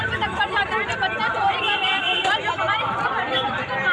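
Speech: a young woman talking close to a handheld microphone, with other people's voices chattering around her.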